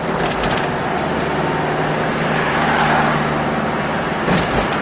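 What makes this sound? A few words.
car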